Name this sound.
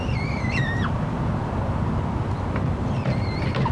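goshawk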